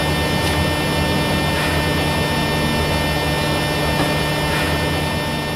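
Low, steady electrical mains hum with a thin buzz from the recording chain, with a few faint scratches of a pen writing on paper.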